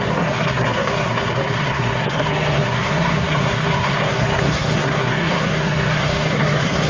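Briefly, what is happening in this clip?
A few clicks and knocks.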